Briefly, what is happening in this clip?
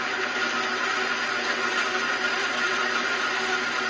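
A 14-inch wood-cutting bandsaw converted for metal, its blade slowed to about 200 feet per minute, running steadily while its 10-tooth bimetal blade cuts through a 1/4-inch mild steel bar under light hand pressure. The sound is a steady, even machine drone with several held tones.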